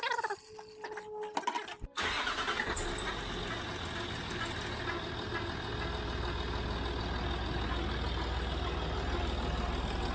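Coolant being poured through a funnel for about two seconds. Then a Land Rover Discovery 3 engine starts and runs at a steady idle, its low hum settling a few seconds later.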